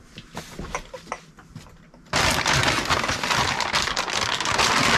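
Plastic packaging rustling and crinkling loudly as it is handled, starting abruptly a little over two seconds in after a couple of seconds of faint handling clicks.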